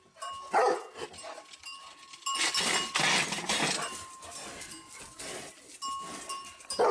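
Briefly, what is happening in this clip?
German shorthaired pointer barking at cows.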